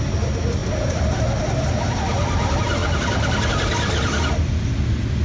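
Electric motor and gears of an RC rock crawler whining under throttle as it climbs over rocks. The whine rises in pitch and cuts off suddenly about four and a half seconds in, over a steady low rumble.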